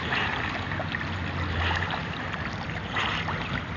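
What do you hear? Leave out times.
Water sloshing and small splashes from a Staffordshire bull terrier paddling as it swims.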